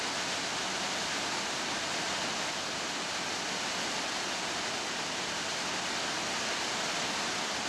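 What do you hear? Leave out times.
Sanjo no Taki, one of Japan's tallest waterfalls, pouring steadily: a continuous, even rush of falling water with no breaks or changes.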